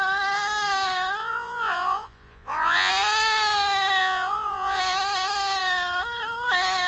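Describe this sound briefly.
Domestic cat yowling: three long, wavering caterwauls.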